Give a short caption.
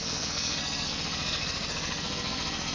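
Sawmill circular saw running steadily, a loud machine hum with fast pulsing, as teak boards are fed through the blade.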